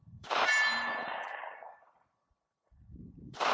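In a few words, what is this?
pistol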